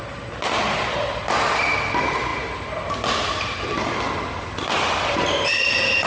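Badminton rackets striking a shuttlecock in a doubles rally: five sharp hits, spaced one to two seconds apart.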